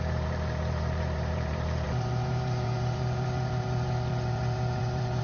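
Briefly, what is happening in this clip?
Kubota D1105 three-cylinder diesel engine of a vacuum excavator running steadily.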